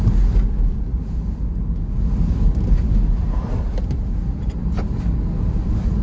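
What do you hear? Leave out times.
Car interior road noise while driving: a steady low rumble of tyres and engine.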